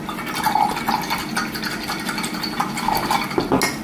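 A paintbrush being rinsed of white paint in a pot of water: irregular swishing and light clinks against the pot, with a sharper knock near the end.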